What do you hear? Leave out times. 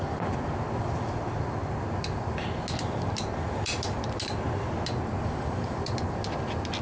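Scattered sharp metallic clicks and taps of hand tools and parts being handled, over a steady low hum.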